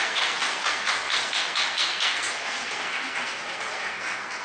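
Audience applauding: many hands clapping together, strongest in the first couple of seconds, then thinning and fading.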